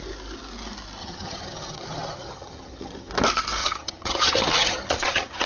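Transfer-paper backing film peeled off a wooden block and handled: faint rustling at first, then louder crinkling and crackling of the paper sheet in the second half.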